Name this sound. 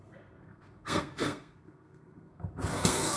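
water tap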